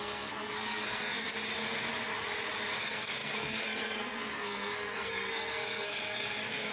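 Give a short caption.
Bagless upright vacuum cleaner running steadily over a carpet rug, sucking up confetti and sequins.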